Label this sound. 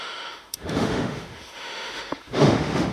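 breathing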